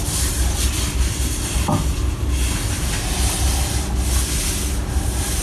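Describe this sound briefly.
Paper towel rubbing boiled linseed oil into the surface of a turned oak bowl: faint, soft wiping over a steady low hum, with a few light knocks.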